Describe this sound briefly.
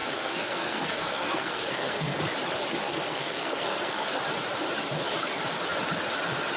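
River rapids: water rushing steadily over rocks in a continuous even rush.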